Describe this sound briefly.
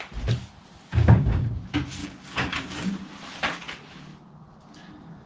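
Things being handled and set down by hand: a run of knocks and clatter.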